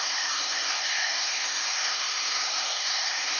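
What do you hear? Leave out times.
A power tool runs steadily, a continuous whir with a strong hiss, its pitch drifting a little.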